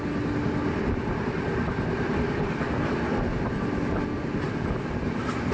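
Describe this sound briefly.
An LHB passenger coach running at high speed: a steady, loud rumble and rush of steel wheels on the rails, with an occasional click of the rail joints.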